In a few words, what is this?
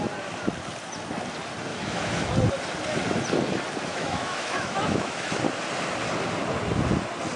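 water splashing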